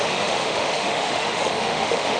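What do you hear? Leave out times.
Shallow winter creek running over and around rocks during the ice melt: a steady rushing, babbling flow of water that does not change.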